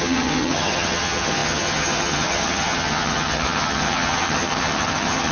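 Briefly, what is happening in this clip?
Steady, even background hiss of room tone.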